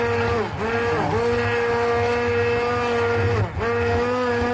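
Electric hand blender running in a glass jug of strawberry purée, its motor humming steadily as the blade purées the fruit. Twice the motor briefly winds down and speeds back up, about a second in and again near the end.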